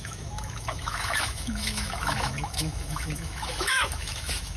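Water lapping and splashing as a baby monkey paddles in a shallow pond, with one brief sharp burst of sound about four seconds in.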